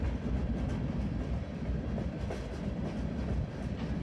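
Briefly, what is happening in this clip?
A BNSF freight train of covered hopper cars rolling past: a steady noise of steel wheels on rail, with repeated clicks and clacks as the wheels cross rail joints.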